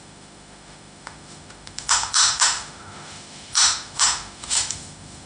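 Small retractable tape measure: a string of sharp snaps and short zips as its tape is pulled out and springs back into the case, in three quick groups.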